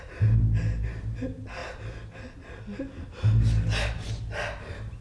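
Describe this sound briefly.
A man breathing heavily in ragged gasps.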